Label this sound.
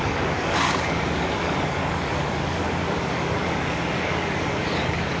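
background noise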